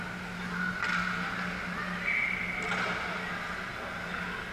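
Ice hockey rink ambience: a steady low hum under the scrape and clatter of youth players' skates and sticks, with two sharp clacks about one and three seconds in.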